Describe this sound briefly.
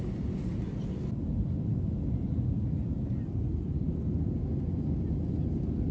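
Jet airliner cabin noise: a steady low rumble of engines and airflow heard from inside the passenger cabin.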